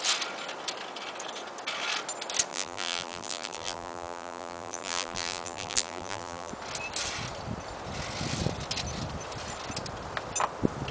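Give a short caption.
Irregular sharp clicks, clinks and scuffs of via ferrata climbing: metal gear knocking on the steel cable and boots scraping on rock, close to the microphone.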